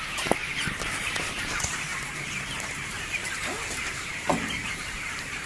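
A large flock of broiler chickens in a poultry house keeps up a steady din of clucking and chatter. A few single louder calls stand out in the second half, the loudest about four and a half seconds in.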